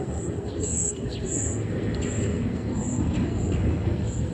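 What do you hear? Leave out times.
Low, steady rumble of a SEPTA GE Silverliner IV electric multiple-unit train still far off and approaching, growing slightly louder. Over it, a bird chirps repeatedly in short, high, falling notes.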